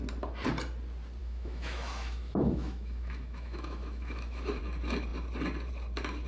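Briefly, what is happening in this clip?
Metal hand tools clinking and a metal blade scraping and prying at the joint where a mahogany table leg meets its base, with irregular knocks and taps.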